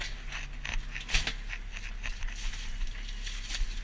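Iced fish and crushed ice being grabbed and shifted by gloved hands in a fishing boat's hold, giving irregular knocks, clatter and crunching over a steady low machinery drone. A low hum in the drone cuts off about a second in.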